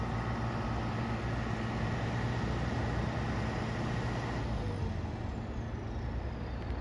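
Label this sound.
engine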